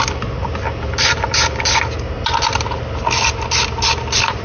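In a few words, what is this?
ratchet wrench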